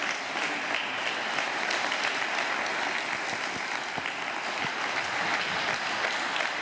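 Audience applauding steadily, many people clapping.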